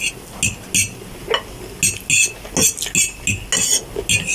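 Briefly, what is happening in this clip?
Metal fork clinking and scraping against a ceramic bowl of spaghetti, in irregular runs of sharp clicks.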